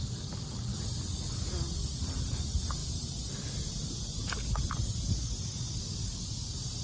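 Steady chorus of insects, crickets or similar, as a continuous high-pitched hiss, over a low rumble of wind on the microphone, with a few brief faint chirps or ticks about four and a half seconds in.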